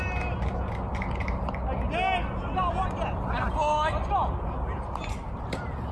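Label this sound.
voices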